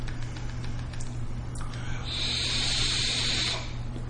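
Sub-ohm vape tank (Morpheus V2) being fired at 79 watts and drawn on: a hiss of air and vapour through the coil starts about two seconds in and lasts about a second and a half, over a steady low hum.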